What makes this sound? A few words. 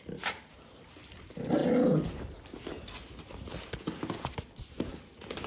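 dog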